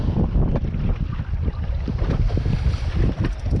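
Wind buffeting the camera microphone on a small boat at sea: a loud, gusty low rumble.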